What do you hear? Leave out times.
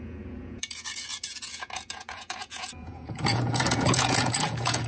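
Kitchen handling sounds while an iced coffee is made.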